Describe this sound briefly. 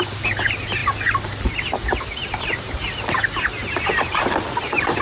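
A flock of young white meat chickens clucking and chirping continuously.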